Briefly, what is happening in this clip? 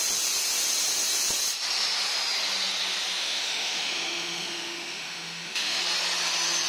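Handheld electric marble cutter cutting a black granite strip.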